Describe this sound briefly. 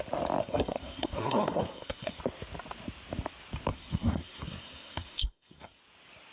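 A smartphone being picked up and moved by hand while it records: rubbing and scraping on its microphone, broken by sharp knocks and clicks.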